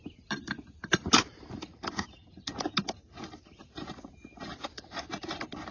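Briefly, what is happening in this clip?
Irregular clicks, knocks and light metallic rattles from handling and fastening roof-rack crossbars and their mounting screws.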